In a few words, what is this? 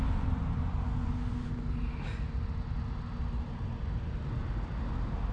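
RC car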